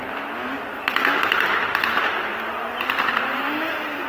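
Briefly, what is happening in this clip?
Staged machine-gun fire in a car stunt show.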